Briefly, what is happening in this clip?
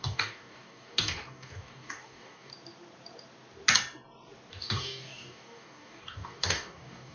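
Computer keyboard typing and mouse clicks: irregular sharp taps coming in short quick runs with pauses between.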